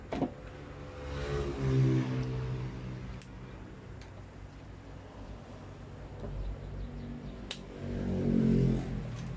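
A motor vehicle's engine passing by twice, a hum that swells about a second in and again near the end, with a few sharp clicks of objects being handled.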